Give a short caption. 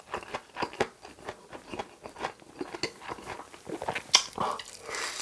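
Close-miked biting, crunching and chewing of crispy breaded cheese-stuffed pork cutlet.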